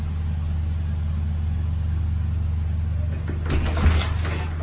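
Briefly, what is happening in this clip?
A steady low mechanical hum.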